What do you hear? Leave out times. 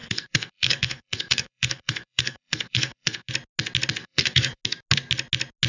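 Rapid typing on a computer keyboard.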